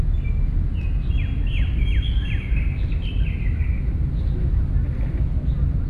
Sitting on the roadside, Running and walking people, Tourist, Birdsong, Bicycle Sound
Sony PCM D50+ Soundman OKM II